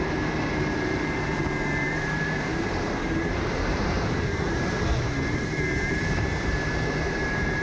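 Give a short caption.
1987 Kawasaki X2 stand-up personal watercraft's two-stroke twin engine running steadily under way at a constant throttle, over a constant rush of wind and water spray off the hull.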